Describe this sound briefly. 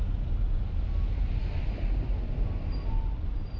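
Car driving along a town street.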